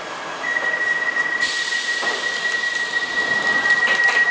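Piccadilly line tube train at a platform: a steady high-pitched whine starts under a second in and is joined by a hiss of air about one and a half seconds in. A few knocks come near the end, and then the whine and hiss cut off suddenly.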